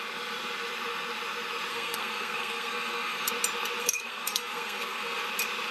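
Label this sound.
pouring water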